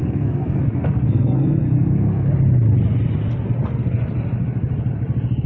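Steady low rumble of a busy street-food stall, with chicken deep-frying in oil in a large karahi over a gas burner and a few faint clicks.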